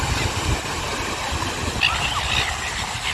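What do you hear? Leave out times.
Silver gulls calling: a few short, harsh squawks.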